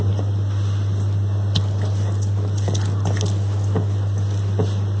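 Soft wet squelching and small irregular clicks of a hand rubbing raw chicken drumsticks in an oily spice marinade in a glass bowl, over a steady low hum.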